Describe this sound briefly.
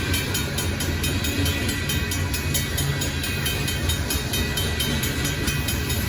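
Freight train tank cars rolling past a grade crossing: a steady, loud rumble of steel wheels on the rails that holds without a break.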